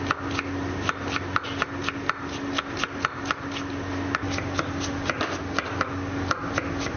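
Knife chopping through a cabbage onto a wooden chopping block, shredding it in fast strokes of about four a second, over a steady low hum.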